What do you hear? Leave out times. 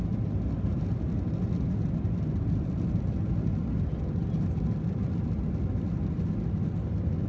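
Steady low rumble inside a jet airliner's cabin: the underwing turbofan engine and airframe noise as the plane taxis along the runway after landing.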